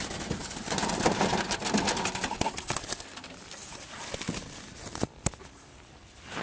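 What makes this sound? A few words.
bird trap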